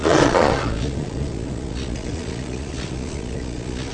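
A short soft sound about half a second in, then quiet room tone with a steady low hum.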